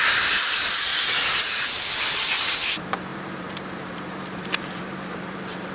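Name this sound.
steam cleaner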